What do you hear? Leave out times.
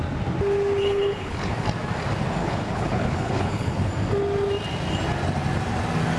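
Dense city traffic heard from inside a moving taxi: steady engine and road noise.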